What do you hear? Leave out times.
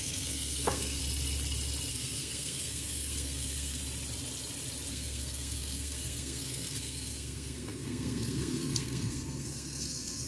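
Wagyu New York strip steak sizzling as it fries in a pan with garlic, a steady hiss that swells louder a couple of times, with a couple of sharp clicks.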